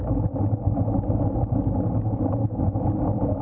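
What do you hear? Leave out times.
Wind and road noise rumbling steadily on a bicycle-mounted action camera's microphone while riding in a road race on wet roads.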